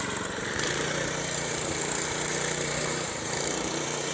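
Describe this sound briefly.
A go-kart's small engine running and revving up and down as the kart drives along.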